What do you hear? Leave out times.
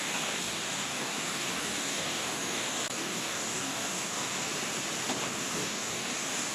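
Steady rushing of a waterfall and cascading mountain stream in a narrow rock gorge.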